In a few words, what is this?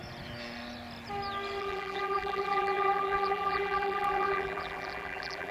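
model plane engine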